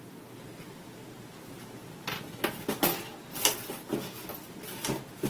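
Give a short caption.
Small loose objects clicking and knocking against the inside of an emptied desk drawer as a cat paws and bats at them.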